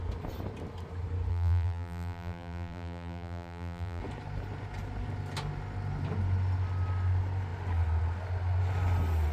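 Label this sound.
skid steer loader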